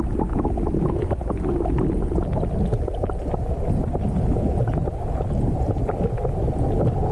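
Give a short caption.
Steady, muffled rushing and gurgling of river water, picked up by a camera held at and under the surface of a clear stream.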